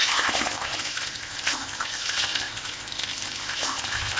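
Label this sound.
running water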